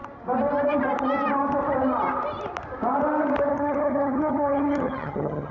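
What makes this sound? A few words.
slogan shouting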